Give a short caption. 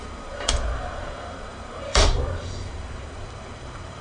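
A few sharp clicks with faint room noise between them.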